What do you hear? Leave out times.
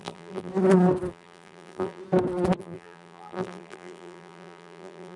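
Bees from a disturbed hive buzzing around the microphone.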